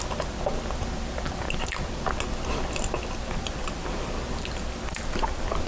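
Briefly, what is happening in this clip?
Close-up chewing of a cream-cheese-filled mochi rice cake, with many short, sharp, sticky mouth clicks.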